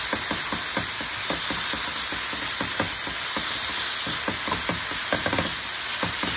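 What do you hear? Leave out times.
Chopped Swiss chard stems sizzling steadily in hot oil in a frying pan, stirred with a spatula that clicks and scrapes against the pan again and again.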